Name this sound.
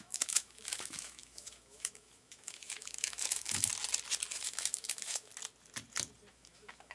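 card packaging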